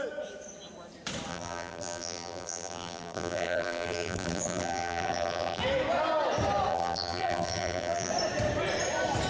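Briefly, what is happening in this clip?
A basketball being dribbled on a hardwood gym floor.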